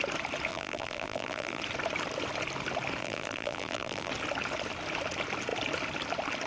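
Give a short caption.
A small woodland stream trickles over a little drop into a shallow pool.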